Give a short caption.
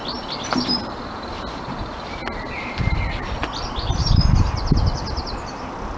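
Tits chirping and calling around the nest, with short high notes and quick trills on and off throughout.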